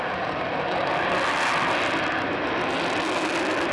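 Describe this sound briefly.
Avro Vulcan B2's four Rolls-Royce Olympus turbojets on a low flypast.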